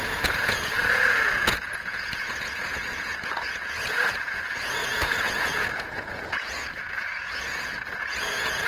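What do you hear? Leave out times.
Vaterra Twin Hammers 1/10-scale radio-controlled rock racer driving over dirt and gravel, heard from a camera mounted on its body.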